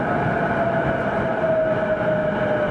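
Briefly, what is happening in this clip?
Sotetsu 11000 series electric train running, heard from inside the motor car: a steady rumble of wheels on rails.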